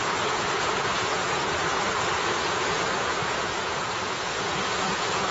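Steady, even buzzing of insects in a summer riverside meadow, with no separate calls or knocks standing out.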